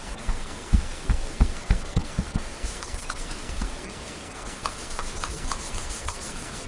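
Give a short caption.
Paper towel rubbing over freshly glued paper on the side of a box to smooth it down, in a few short hissing strokes.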